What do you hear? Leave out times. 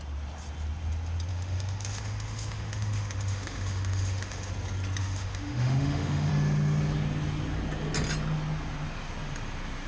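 Coin-operated bill changer paying out quarters.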